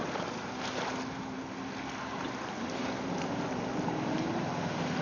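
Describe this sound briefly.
Yamaha Wave Blaster jet ski's two-stroke engine running hard.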